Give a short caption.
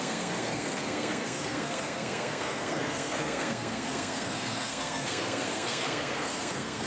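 A 4-foot veneer peeling line running: a loud, steady mechanical noise with a low hum, from the rotary peeling lathe and conveyor as veneer sheets come off.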